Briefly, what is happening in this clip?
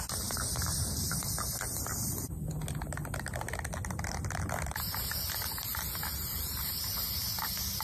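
Aerosol spray-paint can hissing as paint is sprayed onto a round hay bale, with small crackles and rustles of dry straw.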